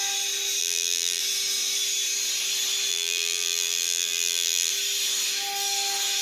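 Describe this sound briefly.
Acctek AKS2030 CNC stone engraving machine running.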